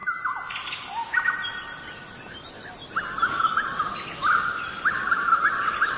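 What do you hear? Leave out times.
European bee-eaters calling: a series of short rolling calls, one after another.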